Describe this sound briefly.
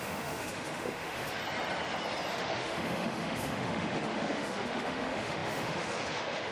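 Double-stack intermodal container train rolling past close by: the steady, loud rolling noise of steel wheels on the rails as the well cars go by.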